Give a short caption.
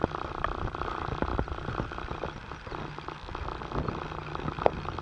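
Rushing outdoor noise on a phone microphone, with scattered sharp clicks throughout.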